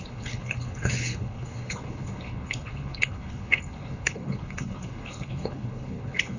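Close-up mouth sounds of someone chewing a mouthful of chicken noodles: soft, irregular wet clicks and smacks. There is a short hiss about a second in and another near the end.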